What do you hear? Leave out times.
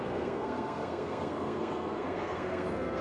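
A Geister Rikscha dark-ride car running steadily along its track: a continuous rolling rumble and rattle from the ride vehicle.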